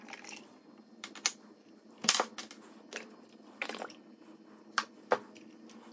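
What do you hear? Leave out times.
Small plastic toy parts handled in a jar of liquid by a gloved hand: wet clicks, light splashes and plastic knocks, several of them sharp, over a steady low hum.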